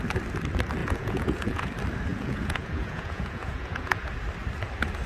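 Wind buffeting the microphone in heavy rain, a steady low rumble with scattered small ticks of raindrops striking the wet camera.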